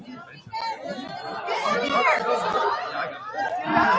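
Many voices chattering and calling out over one another, as from spectators and players at a soccer match. The voices build and get louder from about a second in.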